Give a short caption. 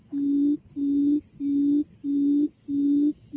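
Recorded quail call played through a loudspeaker as a trapping lure.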